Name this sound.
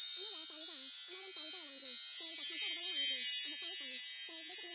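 wind chimes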